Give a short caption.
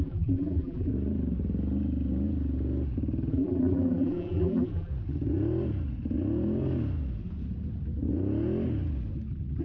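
Big-bore 2015 Can-Am Renegade ATV with an HMF exhaust, its V-twin engine revving up and dropping back again and again as it churns through mud and water.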